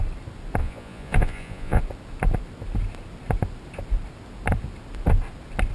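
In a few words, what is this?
footsteps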